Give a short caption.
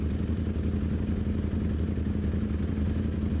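Ducati Panigale V4 and the superbikes beside it idling together, a steady low engine note that neither rises nor falls.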